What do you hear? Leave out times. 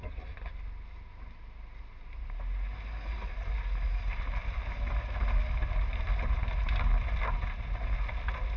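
Rumble of wind and road noise on a camera mounted outside a BMW car, swelling and fading several times, broken by two abrupt cuts.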